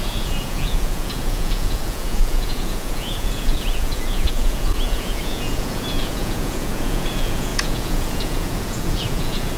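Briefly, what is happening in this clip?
Outdoor ambience: steady wind rumble on the microphone with small birds chirping.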